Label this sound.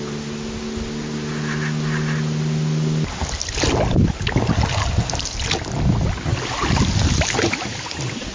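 boat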